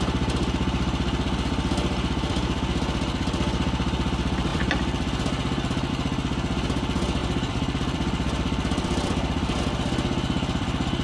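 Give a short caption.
The 14 hp engine of a Woodland Mills HM126 sawmill running steadily at idle.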